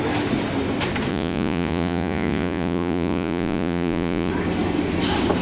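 Volvo Olympian 12M double-decker bus driving, heard from inside: a steady engine and road rumble with a low hum, and a faint high whine that comes and goes in the middle.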